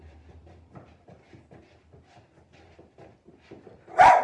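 A dog barks loudly twice near the end, after a few seconds of faint rustling and small knocks.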